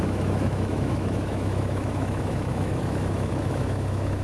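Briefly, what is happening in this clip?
Light aircraft engine and propeller running steadily at low power while taxiing, heard from inside the cockpit as a continuous low drone.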